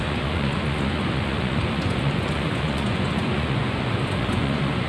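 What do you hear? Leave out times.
A steady, even rushing hiss with no pitch to it, unchanged throughout.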